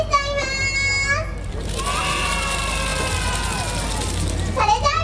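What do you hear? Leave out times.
Young girls' high-pitched voices calling out together in short shouts.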